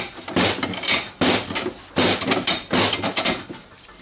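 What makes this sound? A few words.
hammer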